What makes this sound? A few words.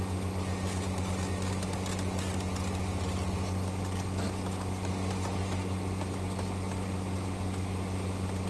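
diesel engine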